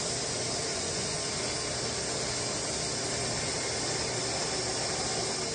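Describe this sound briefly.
Wood-Mizer LX250 band sawmill running, its band blade cutting through a horse chestnut log as a loud, steady, even noise.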